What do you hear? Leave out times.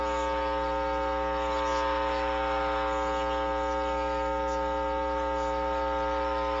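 Steady electrical mains hum with many overtones, unchanging throughout.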